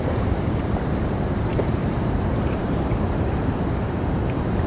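Steady rushing of water pouring over a spillway, with a few faint high ticks.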